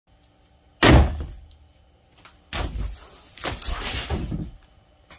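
A single sharp thump about half a second in, dying away quickly, followed by a couple of seconds of irregular rustling and handling noise.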